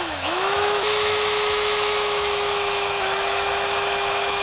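Electric hand drill spinning a slotted screw head against 220-grit sandpaper on a wooden block: a steady motor whine, wavering in pitch for the first second as the trigger is worked, over the hiss of the screw head grinding on the paper. The drill is let off at the very end and starts to wind down. The sanding polishes the screw head to a concentric-circle finish.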